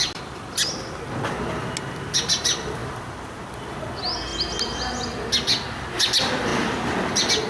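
Indian house sparrow chirping: short, sharp cheeps in small clusters of two or three, with a quick run of higher notes about halfway through.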